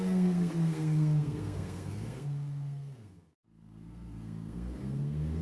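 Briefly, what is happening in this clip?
2017 Suzuki GSX-R1000R's inline-four engine through a Yoshimura full exhaust system with R11 SQ muffler, run on a dyno.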